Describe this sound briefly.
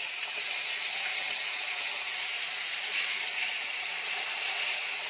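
Pomfret pieces sizzling steadily in very hot oil in a wok. The sizzle starts abruptly as the fish goes in, with a few faint pops.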